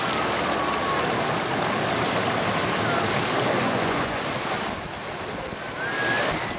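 Steady rushing of churned pool water as a killer whale swims close along the wall, with crowd voices underneath.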